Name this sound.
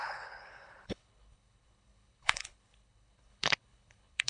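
sigh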